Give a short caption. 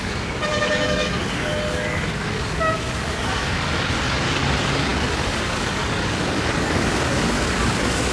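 Steady road traffic noise from the surrounding city streets.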